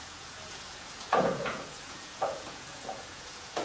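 Knife cuts on a cutting board: four sharp knocks spread over the last three seconds, the first the loudest, over a faint steady sizzle of vegetables frying in a pan.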